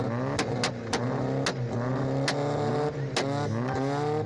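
Volkswagen Mk2's engine revved hard again and again through its exhaust, the revs climbing and dropping. Sharp exhaust bangs go off every half second to a second, about seven in all.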